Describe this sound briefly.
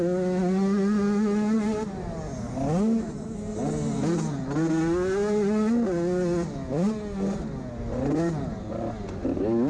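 85cc two-stroke motocross bike engine racing, its note climbing and dropping again and again as the rider accelerates, shifts and rolls off the throttle, heard from the rider's helmet camera.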